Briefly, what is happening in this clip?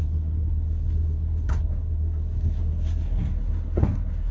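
Electric tram heard from inside, slowing to a halt.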